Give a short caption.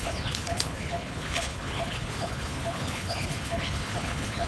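Outdoor ambience.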